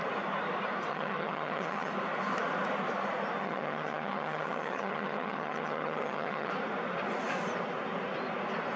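Steady, even outdoor background noise: a low hum under a wide hiss, with no distinct events.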